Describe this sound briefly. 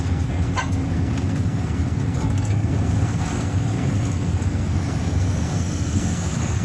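Hino RK8 R235 bus engine running steadily under way with tyre and road noise, heard inside the cabin as a continuous low drone.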